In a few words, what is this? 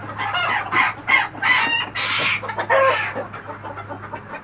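chicken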